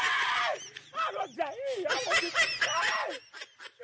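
A man's voice: a loud, rough shout, then a string of wordless wailing cries that rise and fall in pitch, the sound of him crying in distress.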